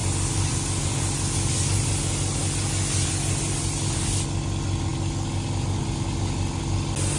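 Gravity-feed paint spray gun hissing as it sprays paint onto a car body, over a steady low hum from the air compressor. The hiss drops away for a few seconds a little past halfway, then comes back.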